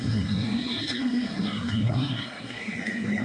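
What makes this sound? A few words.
bird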